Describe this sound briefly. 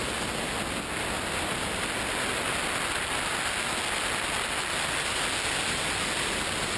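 Steady, loud rush of airflow buffeting a camera microphone mounted on a hang glider's wing in flight.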